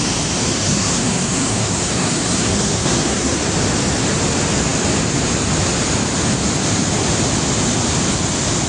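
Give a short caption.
Man-made waterfall, water pouring over a stone dam wall into a churning pool below: a loud, steady rush.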